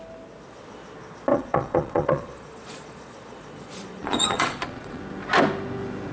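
Four quick knocks on a door, then a short metallic rattle and a single click as the door's latch is worked and the door opened.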